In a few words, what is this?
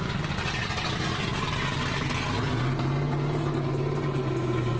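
truck engine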